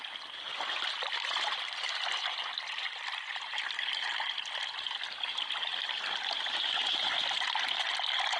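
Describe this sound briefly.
Water standing on river ice trickling and gurgling as it drains down through a small hole in the ice, like a bath emptying.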